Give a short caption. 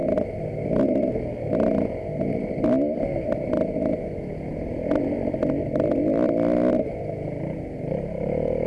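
On-board enduro motorcycle engine, revving up and down over and over as the throttle is worked on a rough trail, with frequent sharp knocks and clatter from the bike over the rough ground.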